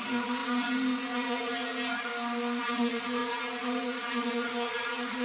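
Corded electric hand sander running on an oil-paint-and-gesso canvas: a steady motor hum with small wavers in loudness as it is worked across the surface.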